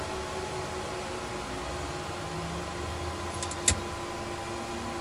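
Steady electrical and fan hum with faint steady whines in a Cessna Citation jet's cockpit, running on ground power before engine start. A single sharp switch click comes about three and a half seconds in. Right at the end, a louder, deeper hum comes in as the engine start begins.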